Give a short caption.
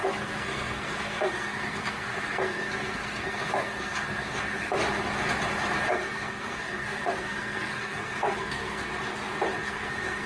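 Belt-driven paddy-field drainage pump (petti-and-para) powered by a large electric motor, running steadily with a hum and whine.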